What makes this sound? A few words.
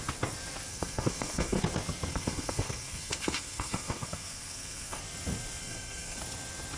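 roofing tools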